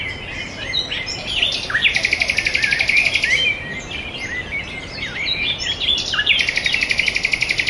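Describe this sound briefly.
Several songbirds singing and calling, a dense mix of short chirps and whistles.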